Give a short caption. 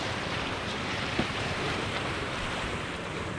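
Sea waves washing against the rocks of a breakwater.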